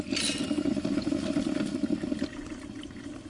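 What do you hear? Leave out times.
Electric coffee grinder running: a steady motor hum.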